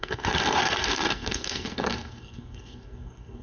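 Foil wrapper of a 2021 Topps Series 1 baseball card pack crinkling as it is torn open and peeled off the cards, in a run of crackles that stops about two seconds in.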